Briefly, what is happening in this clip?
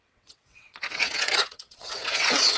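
Scraping against a textured drywall wall as a 4-foot level is slid down it and a stud line is marked. There are two long scrapes.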